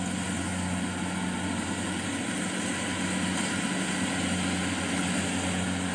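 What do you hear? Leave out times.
Kubota DC70 Plus combine harvester running steadily while cutting and threshing rice: a constant diesel engine hum with a wide hiss from the working machinery.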